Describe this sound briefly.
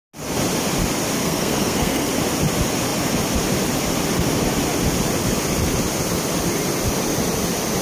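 Muddy floodwater rushing in a torrent down a rocky cascade, mixed with the hiss of heavy rain.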